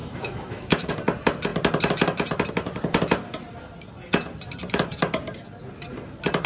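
Two metal spatulas chopping and scraping ice cream and dried-fruit toppings on a frosted cold plate, making rolled ice cream: quick runs of sharp metal taps with short pauses between.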